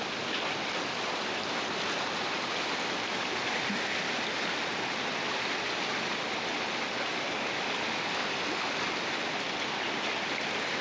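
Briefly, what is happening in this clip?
Whitewater rapids rushing over river boulders: a steady, even roar of water.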